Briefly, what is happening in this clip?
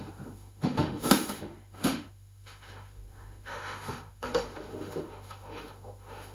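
Cardboard boxes being handled and set down on a shelf: a series of knocks and thuds.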